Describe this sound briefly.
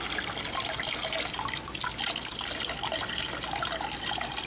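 Old gasoline pouring in a steady stream from a scooter's metal fuel tank into a metal bowl, splashing and trickling into the fuel already pooled there, with many small splashes. The tank is being drained of stale fuel.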